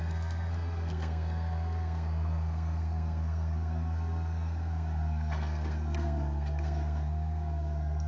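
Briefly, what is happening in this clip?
Bobcat skid-steer loader's engine running steadily under load, with a wavering whine above it. Sharp knocks come now and then as the forks work the brush and stumps.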